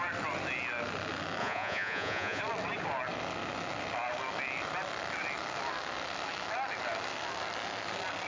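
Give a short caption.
A field of Bandolero race cars, each with a small single-cylinder Briggs & Stratton engine, buzzing around the track together, loud and steady.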